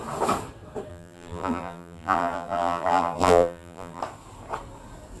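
Rustling and handling noises of objects being moved on a bed, in several short bursts, with one sharp, louder knock about three seconds in.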